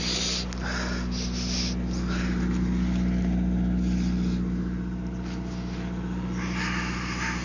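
Vauxhall Astra 1.7 CDTi four-cylinder diesel running steadily at raised revs, held up by a throttle stop, heard at the tailpipe. It is partway through a stationary DPF regeneration that is not bringing the DPF up to temperature. Louder for a moment about two and a half to three and a half seconds in.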